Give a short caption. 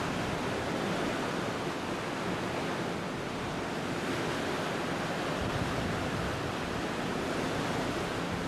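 Steady rushing of sea waves, with some wind.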